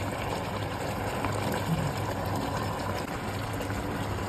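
Watery chilli-chicken sauce boiling in a frying pan: a steady bubbling of simmering liquid.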